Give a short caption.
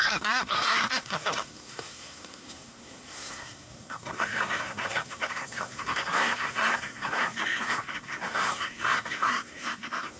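A flock of domestic ducks quacking in a loud overlapping chorus, the clamour of ducks waiting to be fed.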